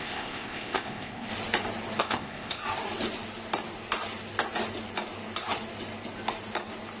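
Paneer, onion and spice stuffing frying in mustard oil in a pan, sizzling steadily. A spatula stirs it, giving irregular knocks and scrapes against the pan about twice a second.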